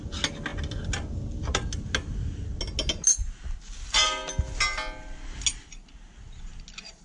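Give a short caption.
Metal pannier-rail parts and hand tools clicking and clinking as the rails are fitted to the motorcycle frame.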